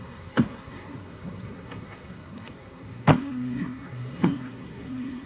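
Car doors on a small hatchback banging shut, three knocks with the loudest about three seconds in. After it comes a low, wavering engine hum as the car moves off.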